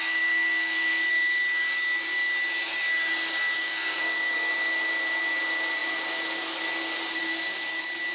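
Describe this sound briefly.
Electric nebulizer (cold fogger) running steadily, its blower pushing a chemical mist out through a hose, with a constant high whistle over a lower hum.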